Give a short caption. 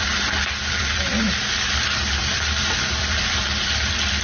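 Chicken feet sizzling as they are stir-fried in oil in a metal wok, with a wooden spatula scraping through them and knocking sharply against the pan a few times.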